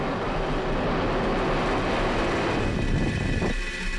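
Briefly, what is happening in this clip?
Falcon 9 first stage's nine Merlin engines firing at full power just after liftoff, a loud, steady, dense noise.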